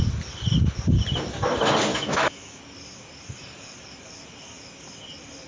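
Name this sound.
footsteps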